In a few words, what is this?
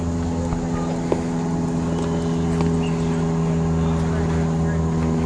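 voices and motor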